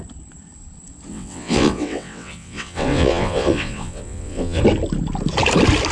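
Handling noise on two plastic kayaks rafted together: knocks against the hulls and rustling close to the microphone. A sharp knock comes about two seconds in, and the knocking and rustling grow denser and louder from about three seconds on.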